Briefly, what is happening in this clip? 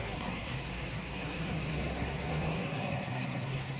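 Motor vehicle engines running on the road alongside.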